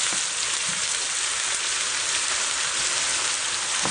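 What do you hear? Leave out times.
Diced onion, jalapeño and tortilla pieces sizzling steadily in hot lard in a stainless steel pan, stirred with a plastic spoon, with a few light clicks.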